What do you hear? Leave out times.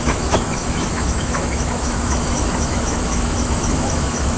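Insects chirping.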